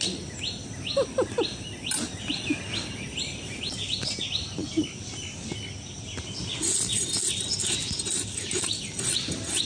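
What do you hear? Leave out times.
Small birds chirping in quick repeated notes, with scraping strokes as live spotted snakehead (lata fish) are scaled against the curved blade of a bonti.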